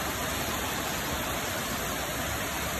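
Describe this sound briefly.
Heavy rain pouring down steadily, a dense even hiss of rain falling on concrete and tree leaves.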